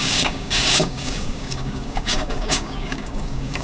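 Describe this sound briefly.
Plastic shrink wrap being slit and peeled off a cardboard trading-card box, with crinkling, scraping and handling noise. Several sharp knocks and clicks come through it.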